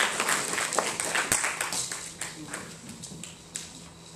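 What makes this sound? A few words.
audience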